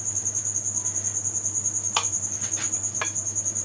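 Crickets chirping: a steady, rapidly pulsing high trill, with two faint clicks about two and three seconds in.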